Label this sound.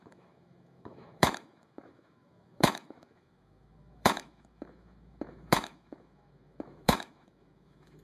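revolver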